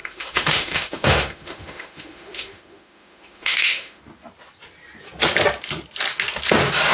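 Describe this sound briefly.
Large cardboard shipping box being opened by hand.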